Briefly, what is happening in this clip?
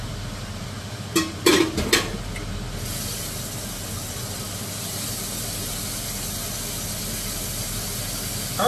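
Steady low hum of a kitchen range-hood fan running over pots boiling on the stove.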